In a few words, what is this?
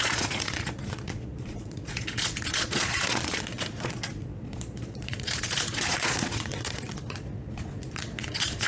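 card pack wrapper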